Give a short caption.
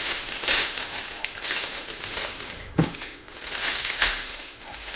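Foil trading-card pack wrappers crinkling and tearing as the packs are handled and ripped open, in irregular bursts.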